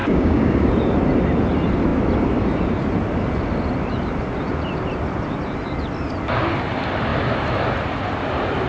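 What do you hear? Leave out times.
A Bombardier Dash 8 Q400 turboprop on its landing roll.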